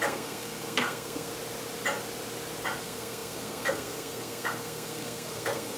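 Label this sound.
ticking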